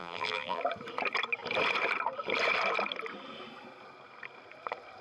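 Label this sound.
scuba regulator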